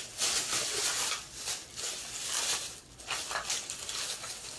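Thin plastic shopping bag rustling and crinkling on and off as hands rummage through it.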